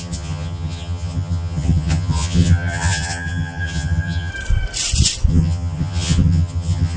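A rooster crowing once, a single long call of about two seconds starting about two and a half seconds in. Around it, soft knocks and brief rustles of hands working a fish fillet on a cutting board wrapped in cling film.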